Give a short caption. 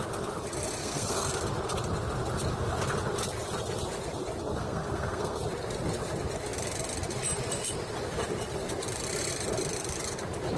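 A fishing boat's engine running steadily, with a few sharp clicks.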